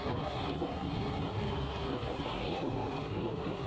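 Traditional wooden dhow's engine running steadily under way: a loud, constant drone.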